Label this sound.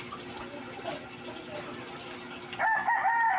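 rooster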